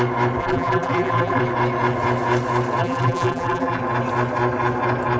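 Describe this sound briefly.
Electric fan running: a steady motor hum with a fast, even pulsing.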